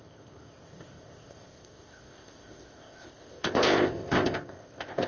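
Hood latch of a 1951 Chevy 3100 pickup released by hand through the grille: a loud metal clunk and rattle about three and a half seconds in, then a few sharper clicks near the end as the steel hood comes up.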